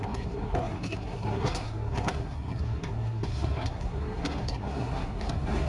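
Two-coach electric tram rolling slowly past, its wheels and bogies clanking and clicking irregularly over the rails above a steady low rumble, with a low hum through the middle.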